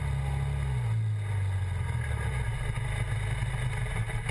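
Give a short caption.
ATV engine running at steady high revs while riding on sand.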